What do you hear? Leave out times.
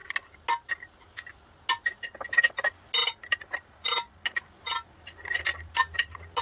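A metal slotted spoon clinking and scraping against the inside of a glass jar of water as floating seeds are skimmed out.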